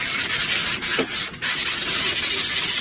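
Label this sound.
sandpaper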